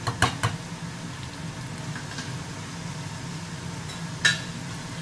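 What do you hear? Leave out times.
Flour-coated potato fries sizzling steadily as they deep-fry in hot oil in a steel pan.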